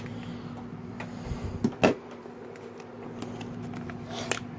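Small scissors snipping the top of a foil blind-bag packet, then sharp knocks about two seconds in as the scissors and packet are set down on the tabletop, with a softer click near the end.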